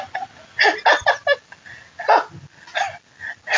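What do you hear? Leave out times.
Laughter in several runs of quick, short 'ha-ha' bursts, with short pauses between the runs.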